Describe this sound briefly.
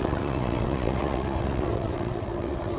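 A vehicle driving, with a steady engine and road-noise hum.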